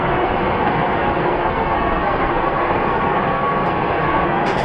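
Airbus A330-300's Pratt & Whitney PW4000 turbofan engines running at taxi power as the airliner taxis: a steady jet rumble and hiss with a faint steady whine through the middle.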